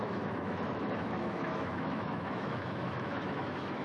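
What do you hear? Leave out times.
Old electric street tram running along its street rails: a steady, dense rumble.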